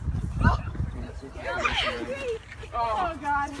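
Several young people and adults talking and calling out over one another in the middle of a game, with a low rumble of wind on the microphone.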